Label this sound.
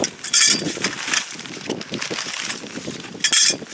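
bag rustling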